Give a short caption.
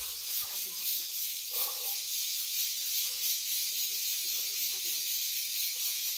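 Insect chorus in the forest.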